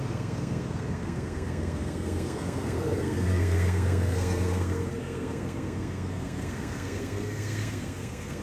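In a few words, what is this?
traffic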